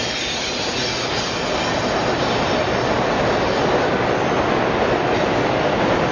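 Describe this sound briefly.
Freight train's autorack cars rolling past close by: a steady loud rumble and rattle of steel wheels on rail.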